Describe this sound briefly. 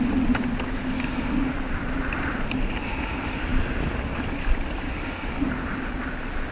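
Choppy bay waves splashing and slapping against the hull of a Hobie kayak in rough water, in irregular surges, with wind buffeting the microphone.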